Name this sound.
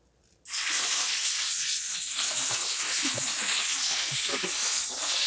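hiss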